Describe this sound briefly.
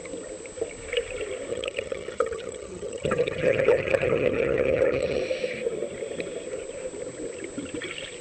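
Muffled underwater sound picked up by a submerged camera.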